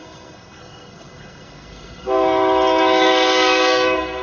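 Diesel locomotive air horn sounding one long blast of about two seconds, a chord of several steady tones, beginning a little over two seconds in. Under it is a low engine rumble that swells just before the blast.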